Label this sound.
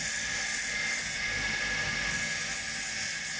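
sanding wheel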